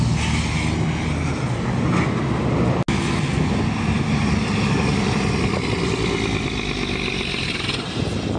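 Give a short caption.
Heavy diesel truck with its engine brake (jake brake) firing loudly.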